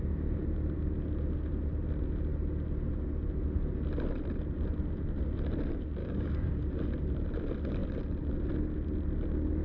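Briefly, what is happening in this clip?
Motor vehicle running steadily along a road, a constant engine hum with road noise.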